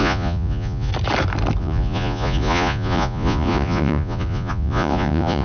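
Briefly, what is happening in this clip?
A basketball card pack's wrapper being torn open and crinkled, with irregular sharp crackles all through.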